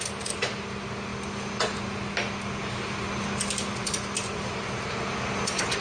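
Ratchet strap being cranked tight by hand, its ratchet clicking in several short runs with pauses between, over a steady low hum.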